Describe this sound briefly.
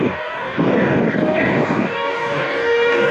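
Formula One car's 2.4-litre V8 engine at high revs.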